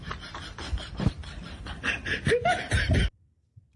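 A person snickering and laughing in short breathy bursts, with a few voiced sounds near the end, cut off abruptly a little over three seconds in.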